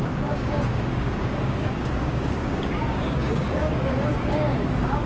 Tehran Province, Tehran, Enghelab, پایانه میدان انقلاب - میدان سپاه, Iran - Book sellers on the street